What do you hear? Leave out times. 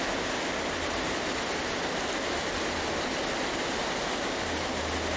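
Steady rushing of a fast, high creek running through a riffle.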